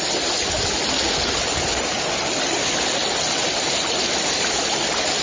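Small shallow river flowing steadily, an even rush of water over stones with no break or change.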